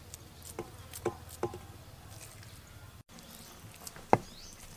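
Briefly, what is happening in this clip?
Hands pressing and patting minced pork filling into bell pepper rings on a stainless steel tray: soft squishes and scattered small clicks and taps.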